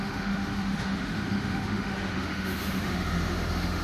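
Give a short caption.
Garbage truck engine running at a steady speed, with a few sharp knocks scattered through.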